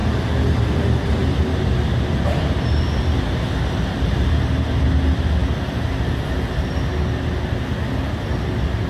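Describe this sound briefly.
Busan Metro Line 1 thyristor-chopper subway train entering the station.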